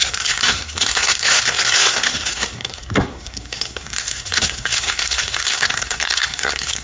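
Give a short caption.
Foil trading-card pack wrappers being torn open and crinkled by hand, with a few sharp knocks in between.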